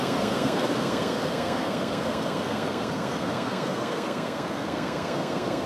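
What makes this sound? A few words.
ocean surf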